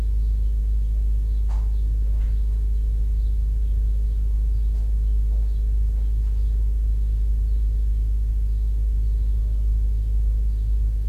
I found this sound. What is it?
BG SaSc Low Bass Pulse Construction Work 01 Jackhammer Distant
Low Bass Pulse Construction Work 01 Jackhammer Distant
Low, Construction, Bass, 01, Work, Jackhammer, Pulse, Distant